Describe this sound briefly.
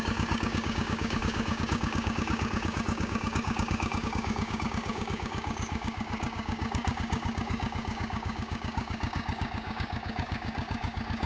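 Small tractor's engine running steadily under light load while pulling a multi-row seeder, with a rapid, even chugging beat.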